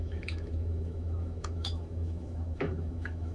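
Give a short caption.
Hand tools working a small wooden carving: a few light clicks and cuts.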